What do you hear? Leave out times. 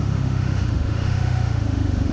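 Yamaha YZ250F four-stroke single-cylinder dirt bike engine being ridden hard, its pitch rising and falling over and over with each throttle change and gear shift.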